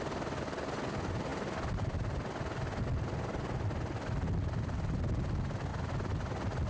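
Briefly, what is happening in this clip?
Helicopter rotor and engine running steadily: a low, even rotor beat under a constant whine, with a wash of wind noise.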